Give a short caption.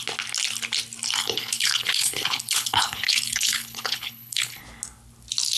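Close-miked eating of sauce-coated fried chicken: irregular bites, crunching and chewing of the coating, with a faint steady low hum underneath.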